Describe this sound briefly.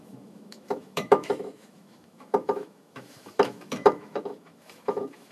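Irregular clanks and knocks, often in quick clusters of two or three, from a child banging a stick on hard objects as a makeshift percussion instrument.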